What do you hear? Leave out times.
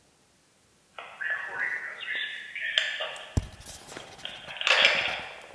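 Recorded audio played back through a handheld recorder's small speaker: thin and tinny.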